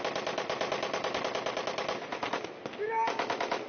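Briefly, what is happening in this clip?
Close automatic gunfire: a single shot.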